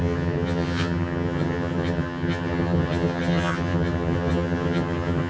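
Motorcycle engine running steadily while riding at road speed, with wind and tyre noise.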